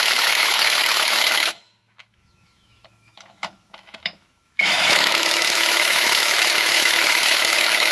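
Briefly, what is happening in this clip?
Brushless 20 V AutoJare cordless 1/2-inch impact wrench hammering lug nuts back onto a steel wheel, in six loud bursts.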